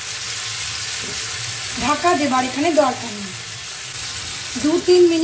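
Yardlong beans sizzling steadily in hot vegetable oil in a nonstick frying pan over a medium-to-high gas flame, softening as they fry, with a spatula stirring them now and then.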